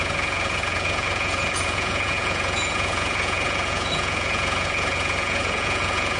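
Isuzu Panther diesel engine idling steadily with its usual diesel clatter, freshly overhauled with new piston rings and cylinder liners and running clean.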